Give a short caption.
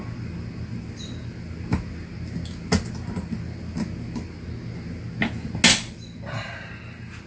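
Pliers and small metal parts being handled: scattered light clicks and taps.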